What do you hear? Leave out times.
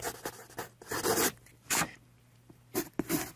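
Felt-tip marker scratching across paper in quick back-and-forth colouring strokes, coming in runs with a few short pauses between them.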